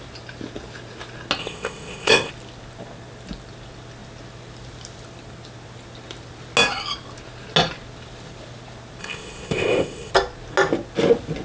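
Metal cutlery clinking and scraping against a ceramic bowl as food is scooped up: a few sharp, spaced-out clinks, then a quick cluster of knocks and a short scrape near the end as the utensil is set down in the bowl.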